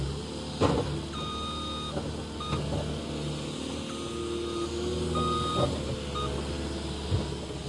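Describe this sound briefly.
Cat 289D compact track loader's diesel engine running and changing speed as it works, with its reversing alarm beeping in several runs. A few sharp knocks break through.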